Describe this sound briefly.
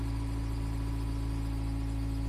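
Backhoe loader's diesel engine running steadily as the machine drives along, heard from the cab, with a constant whine riding over the engine note.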